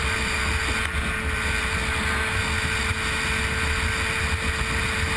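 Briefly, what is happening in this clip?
Racing outboard motor of an A-Stock hydroplane running at full throttle, heard onboard with rushing wind and water.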